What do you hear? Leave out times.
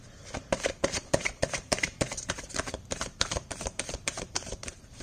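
A deck of oracle cards being shuffled by hand.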